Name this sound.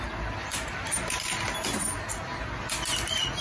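clicking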